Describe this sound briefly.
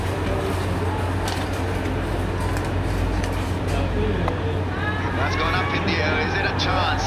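Cricket stadium crowd noise, a steady din of many voices with scattered shouts and indistinct talk, over a constant low hum.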